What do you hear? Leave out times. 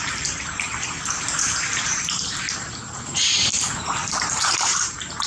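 Shallow muddy water splashing and sloshing as monkeys wade and move about in it, in irregular bursts.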